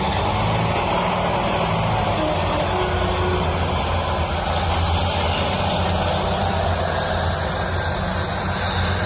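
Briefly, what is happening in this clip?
A Northern diesel multiple unit runs past the platform with high-pitched wheel squeal that fades away. After a sudden cut, a steady loud rumble of diesel train engines and wheels on rail runs as a Class 156 unit comes in.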